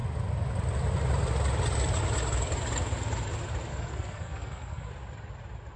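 English Electric Class 20 diesel locomotives and a Class 50 passing on the line, a heavy low engine rumble with wheel and rail noise that builds to its loudest about one and a half to two and a half seconds in, then fades as the train moves away.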